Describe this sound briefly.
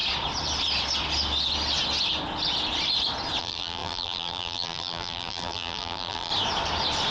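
A flock of house sparrows chirping.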